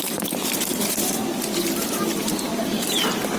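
Small fish flapping in a wet cast net on mud while hands work the mesh: irregular light clicks and pattering.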